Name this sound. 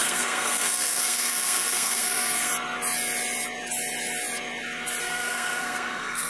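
lathe sanding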